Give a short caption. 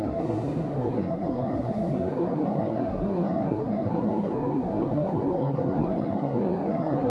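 Road noise of a moving car: a steady rumble of tyres and engine.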